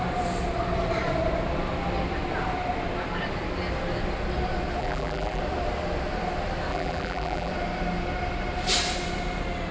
Tamsui-Xinyi Line, Taipei City - in the train
inside the MRT Train, Sony PCM D50 + Soundman OKM II